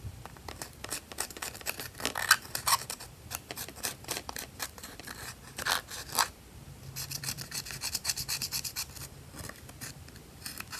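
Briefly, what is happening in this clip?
Wooden-handled brush scraping and crumbling pressed eyeshadow out of the pans of a plastic palette: a run of quick scratches and clicks.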